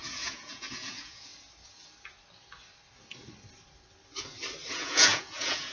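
Rustling and rubbing handling noise close to the microphone, with scattered faint clicks and a louder, rasping rub about four and a half to five and a half seconds in.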